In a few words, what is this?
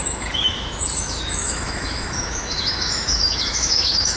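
squirrel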